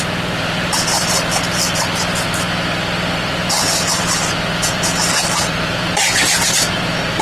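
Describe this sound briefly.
Paintbrush bristles scrubbing acrylic paint into canvas in quick rasping strokes, in bursts with short pauses between.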